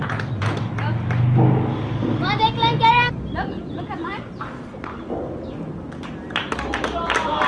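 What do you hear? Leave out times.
Indistinct talk from people close by.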